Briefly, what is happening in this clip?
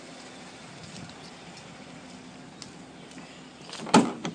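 A faint steady hum with a few light clicks.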